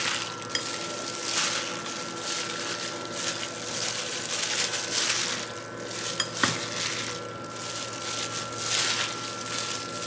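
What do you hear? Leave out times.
Wide hand-pulled noodles being tossed by hand in chili-oil sauce in a glass bowl. The hand is in a plastic food-prep glove.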